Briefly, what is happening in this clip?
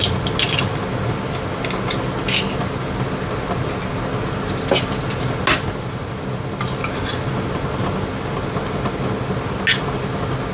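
Two eggs cracked one after the other into a bowl: sharp taps of shell against the bowl's rim and small cracking clicks.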